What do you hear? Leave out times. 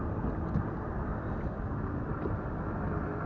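Steady low hum of a boat motor under wind noise on the microphone, with a few faint knocks.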